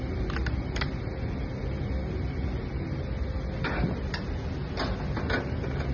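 Handling noise: several short clicks and taps as a thin graphic panel knocks against the metal light-box frame of a photo booth stand while it is fitted in. They come in a pair about half a second in, then a cluster of clicks in the second half, over a steady background hiss.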